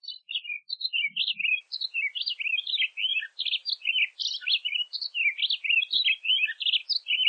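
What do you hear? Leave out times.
Pine grosbeak singing.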